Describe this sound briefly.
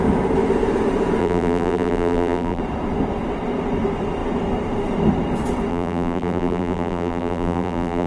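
Running noise heard inside a JR Hokkaido 733-series 3000-subseries electric multiple unit between stations.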